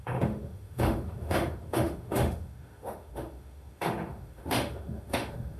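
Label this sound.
deburring tool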